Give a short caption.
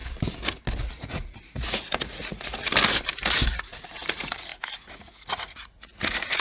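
Cardboard parts boxes being handled and a paper invoice rustling and crinkling as it is pulled out and unfolded, with scrapes and small knocks.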